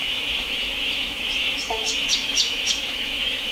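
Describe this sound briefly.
Bush ambience.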